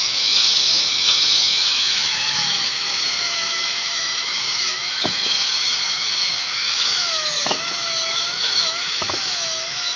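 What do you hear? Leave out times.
Hand-held corded electric drill running continuously, its motor pitch dipping and rising as the load on the bit changes, over a steady hiss.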